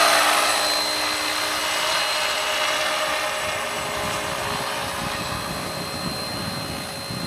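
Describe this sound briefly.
SAB Goblin Urukay electric radio-controlled helicopter in flight: the steady whine of its motor and drivetrain with the whoosh of the main rotor blades.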